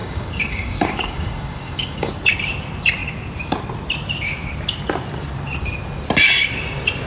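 Tennis rally on a hard court: a racket hits the ball about every one and a quarter seconds, with the loudest hit about six seconds in.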